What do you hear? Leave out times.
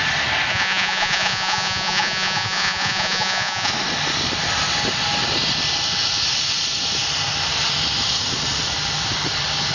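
Jet airliner engines running.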